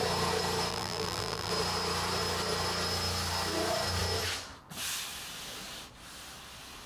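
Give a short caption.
Power sander running on the dented steel side panel of a Porsche 991 GT3 RS, a steady high whine with the grit rubbing the metal.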